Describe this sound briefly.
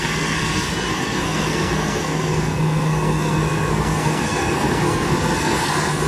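Jet engines of an Avianca Airbus A320-family airliner moving along the runway, a loud steady rush that fades as the aircraft moves away.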